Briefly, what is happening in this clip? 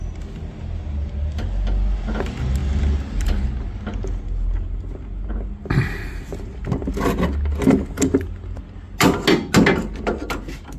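Hands and tools fitting and tightening a new brass automatic air vent on a boiler's circulating pump.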